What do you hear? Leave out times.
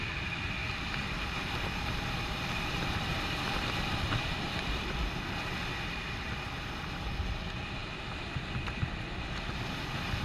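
Steady wind rushing over the microphone of a body-worn camera as a skydiver glides down under an open parachute, with a faint steady high whine running underneath.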